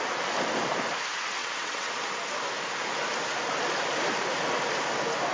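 Steady rushing hiss of sea water running along the hull of a moving boat.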